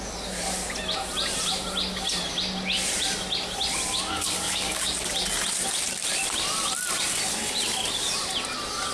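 Birds chirping outdoors: a quick run of short, high repeated notes, about three a second, through the first half, with lower arching whistled calls scattered throughout. A few faint clicks come in the middle, over a steady low hum.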